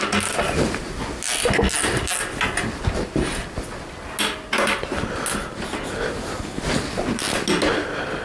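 Scattered light clicks, taps and rattles of a bicycle's rear wheel being handled and worked loose from the frame in a repair stand.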